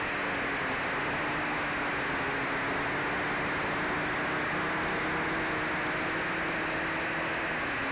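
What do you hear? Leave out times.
Quadcopter's four DT750 brushless motors spinning 11x4.7 propellers, heard up close from a camera on the frame: a loud, steady buzzing drone. Its pitch steps up and down a little several times as the throttle changes.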